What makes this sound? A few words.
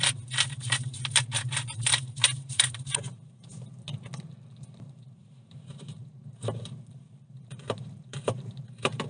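salt shaker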